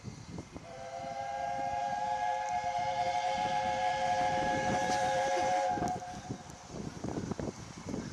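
Steam locomotive's three-note chime whistle, the LNER A4 type, sounded once for about five seconds, starting about half a second in and cut off sharply. Gusty wind buffets the microphone throughout.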